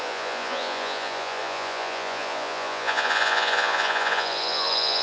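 A wild animal's rapid pulsed trill, a little over a second long, starts about three seconds in over a steady outdoor hiss. A thin, high, steady whistle follows near the end, with faint short chirps.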